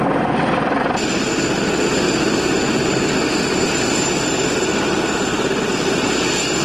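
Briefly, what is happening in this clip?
Steady helicopter engine and rotor noise, its tone shifting abruptly a few times.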